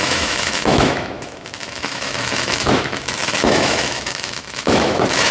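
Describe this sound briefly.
Consumer aerial firework cake firing: a rapid series of launch thumps and bursting bangs over continuous crackling.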